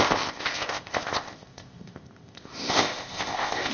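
Plastic snack bag crinkling as it is handled and reached into, in two bouts with a short quiet gap about halfway through.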